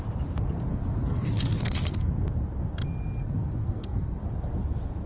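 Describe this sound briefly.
Ice chisel chopping through thin, slushy ice.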